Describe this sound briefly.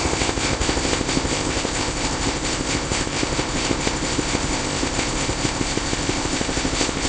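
Band sawmill running steadily, its engine humming under a steady high whine.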